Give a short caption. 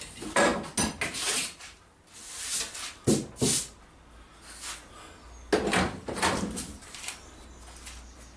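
Metal bar clamps being loosened and lifted off a glued plywood boat foredeck, clanking and knocking as they are handled, with wooden battens clattering.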